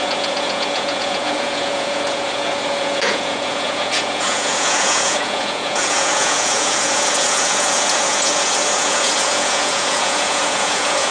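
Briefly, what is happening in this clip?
Small Jet TL-25 turret lathe running steadily with a machine hum, broken by four sharp metallic clicks as the machine is worked.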